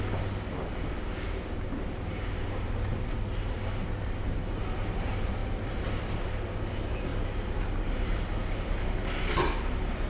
Rosenheim, main station, entrance hall
recorded june 7, 2008. - project: "hasenbrot - a private sound diary"